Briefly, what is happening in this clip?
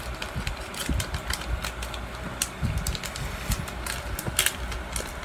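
Pokémon trading cards being handled and flipped through by hand, with faint, irregular clicks and rustles of card sliding on card.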